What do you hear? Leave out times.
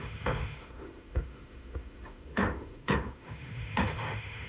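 A sleeping Samoyed's paws tapping against the floor and wall as it twitches in its sleep.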